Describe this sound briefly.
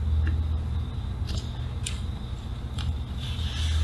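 Soldering iron and copper desoldering braid working solder joints off a transistor radio's circuit board to free a capacitor, giving a few faint sharp clicks and ticks.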